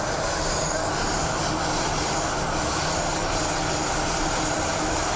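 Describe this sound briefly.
MTR Tsuen Wan line M-train running at speed through a tunnel: a steady rumble of wheels on rail and traction drive, with a faint steady hum under it.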